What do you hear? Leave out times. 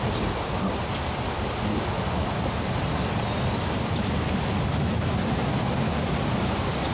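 Steady outdoor background noise with a low rumble, with a few faint, short high chirps scattered through it.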